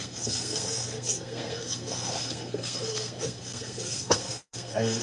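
A cloth rag rubbing and wiping over a drum-brake backing plate, wheel cylinder and hub, with a few light metal clicks.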